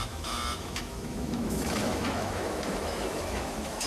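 Water-survival training cockpit rig running on its rail above a pool. Mechanical rattling with a sharp click about a second in, then a dense rushing noise from about two seconds in.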